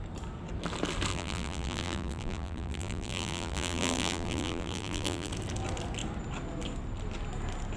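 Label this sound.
plastic bag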